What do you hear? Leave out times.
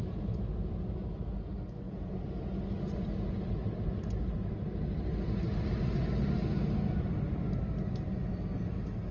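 RJ Corman diesel locomotives running and pulling slowly over a grade crossing, a steady low engine rumble that grows louder as the units come closer.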